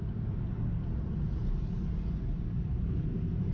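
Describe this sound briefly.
A car's engine and road noise heard from inside the cabin while driving, a steady low drone.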